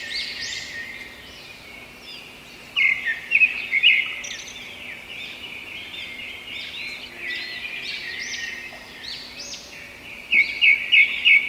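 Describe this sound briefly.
Birds singing and chirping steadily.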